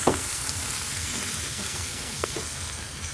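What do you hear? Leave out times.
Pieces of wallago fish sizzling in hot oil in a large aluminium tray over a wood fire: a steady frying hiss. A few sharp knocks.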